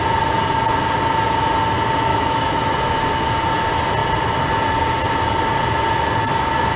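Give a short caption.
Steady machine hum with a constant high-pitched whine.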